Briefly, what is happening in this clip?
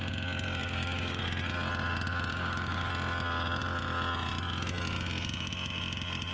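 Losi 5T's two-stroke gas engine running on steadily and fast after the RC truck ran away by itself; the owner thinks the truck's receiver battery could have gone dead, leaving it without control.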